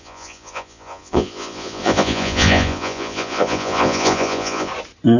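Scattered clicks, knocks and light metallic rattles of hand-tool work on a motorcycle's front brake caliper. Near the end a steady pitched hum starts suddenly, slides up in pitch as it begins and holds for about a second.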